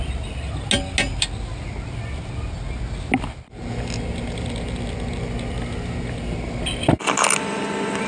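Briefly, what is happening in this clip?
Sharp metallic clicks and clinks from a socket torque wrench being worked on a scooter's oil drain bolt, coming in small groups.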